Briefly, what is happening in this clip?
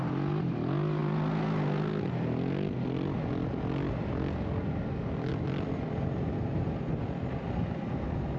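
A motor vehicle's engine running continuously, its pitch rising and falling.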